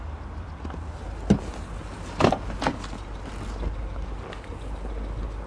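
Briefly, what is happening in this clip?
A few sharp knocks and clicks from a car's body hardware being handled.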